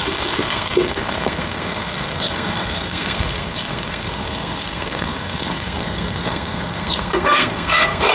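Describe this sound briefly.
A puda pancake sizzling in oil on a black iron pan over wood embers, a steady hiss.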